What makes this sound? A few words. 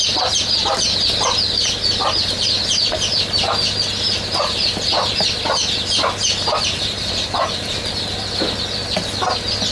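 chicken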